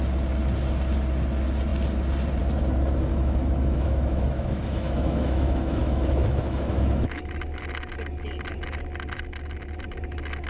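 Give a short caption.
Sherp ATV's diesel engine running steadily under way across lake ice, a loud low rumble.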